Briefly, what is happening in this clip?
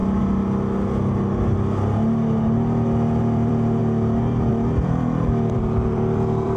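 A 300-horsepower outboard motor on a speedboat running hard under tow load, its pitch dropping and climbing back a few times as the throttle changes, over a steady hiss of rushing water and wind.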